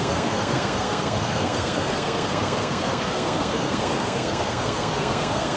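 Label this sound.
river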